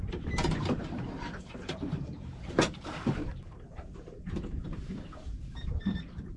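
Crab pot dropped over the side of a small boat: knocks as it goes over the gunwale and a sharp hit with a brief splash about three seconds in, over a steady low rumble of wind and water. A few short high chirps come near the end.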